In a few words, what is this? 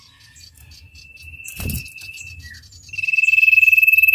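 common iora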